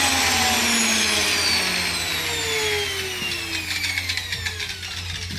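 Angle grinder spinning down after being switched off from cutting steel plate: its whine falls steadily in pitch and fades away over about six seconds, with a few faint clicks near the end.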